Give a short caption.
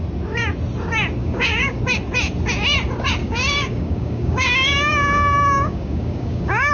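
A tabby cat meowing over and over: a quick run of short meows.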